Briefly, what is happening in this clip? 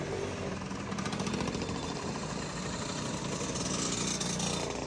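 A long procession of scooters riding past one after another, classic two-stroke Lambrettas and Vespas mixed with modern Vespas.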